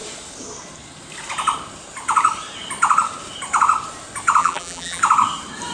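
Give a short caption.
A bird calling.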